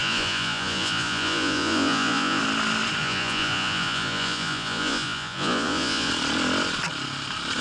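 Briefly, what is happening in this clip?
Dirt bike engine on the move.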